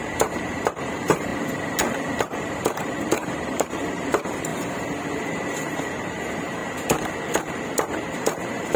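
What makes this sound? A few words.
knocking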